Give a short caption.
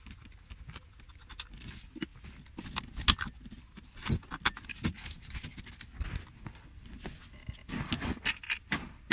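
Irregular clicks, knocks and light metal rattles of hands and tools working on a car's starter motor, at its terminal nut and wiring.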